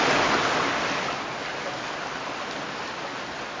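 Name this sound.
stream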